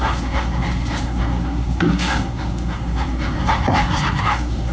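Young puppy panting faintly in short, irregular breaths.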